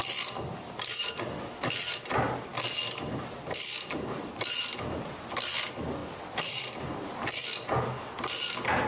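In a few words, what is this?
ratchet wrench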